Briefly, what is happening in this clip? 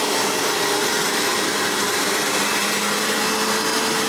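Dirt Devil Featherlite 085570 upright vacuum's 12-amp bypass (clean-air) motor running steadily: a rush of air with a constant motor hum and a faint high whistle.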